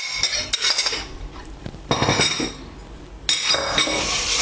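A metal spoon clinking and scraping against bowls as egg and ginger-garlic paste are scooped into a stainless steel mixing bowl of sliced onions. From about three seconds in, a longer scrape with ringing as the stainless steel bowls are shifted across the worktop.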